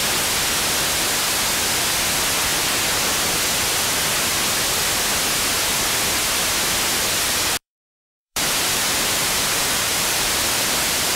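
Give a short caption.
Loud, steady static hiss filling the sound track, strongest in the high frequencies.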